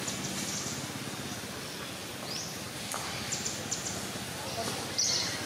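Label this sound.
ambience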